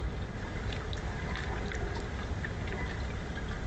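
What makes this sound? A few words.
bird bathing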